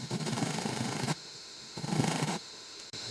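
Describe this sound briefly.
Hammer blows driving nails into wood, in quick runs of strikes with pauses between them; the first few blows ring.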